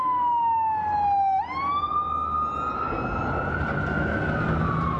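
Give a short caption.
A siren wailing.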